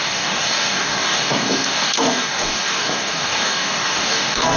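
Two sharp metallic knocks, about two and a half seconds apart, the second louder and briefly ringing. They come from a cotter pin being tapped out of a corn picker's husking-bed shaft.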